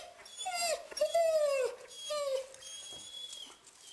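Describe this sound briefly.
German Shepherd whining in excitement before a walk: thin, high, steady whines.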